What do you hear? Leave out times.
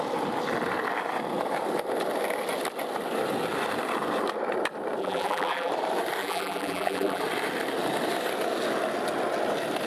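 Skateboard wheels rolling over asphalt: a loud, steady rolling noise.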